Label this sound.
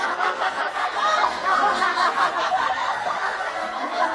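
laughter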